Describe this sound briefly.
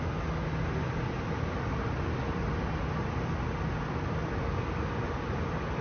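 MRT train running, heard from inside the car: a steady rumble and rolling noise with a faint steady hum.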